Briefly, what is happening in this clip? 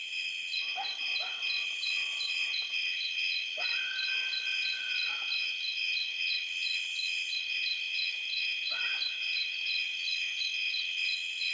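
A steady chorus of insects trilling in a fast, high, pulsing buzz. Fainter, lower calls come and go now and then.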